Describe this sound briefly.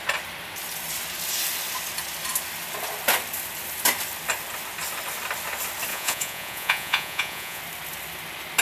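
Egg sizzling in a rectangular tamagoyaki omelette pan over a gas flame, with runs of quick sharp taps and scrapes of cooking chopsticks against the pan as the omelette is worked.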